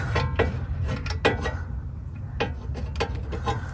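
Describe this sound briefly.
A ratchet clicking in short, irregular runs as it turns a 7/8-inch crowfoot wrench on an oxygen sensor, over a low rumble of traffic.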